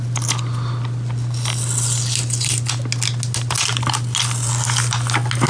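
Crinkling and sharp clicking of small plastic pieces being handled in the fingers, a miniature plastic dollhouse vanity. It starts about two seconds in and gets busier toward the end, over a steady low hum.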